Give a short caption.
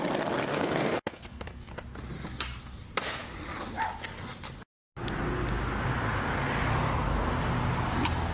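Skateboard wheels rolling on pavement and ramps, with the sharp clacks of the board being popped and landed.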